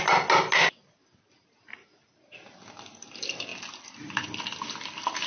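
A quick run of sharp knocks, about four a second, that cuts off half a second in. After a short silence, milky coffee trickles faintly through a metal strainer into a mug.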